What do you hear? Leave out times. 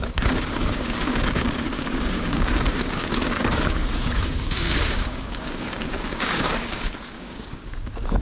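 Wind buffeting a chest-mounted action camera's microphone as a mountain bike runs down a muddy, stony trail, with tyre noise and the bike rattling over rocks.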